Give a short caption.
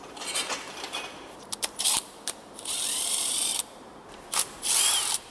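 Compact Milwaukee cordless impact wrench undoing bolts on an engine's front accessory pulleys, in several short bursts.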